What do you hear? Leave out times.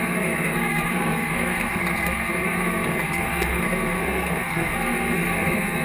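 Case IH tractor's diesel engine running steadily under load while pulling a field cultivator, heard from inside the cab.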